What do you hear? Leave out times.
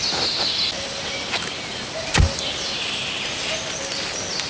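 Wooden stakes being knocked into forest ground.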